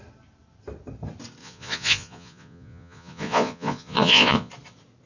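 A sheet of paper rustling as it is handled and laid over a wooden board, in three short bursts, the last the loudest.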